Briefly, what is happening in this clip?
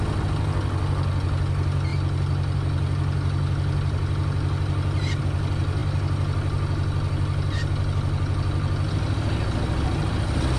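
Single-engine light aircraft's piston engine running at low taxi power, heard from inside the cockpit.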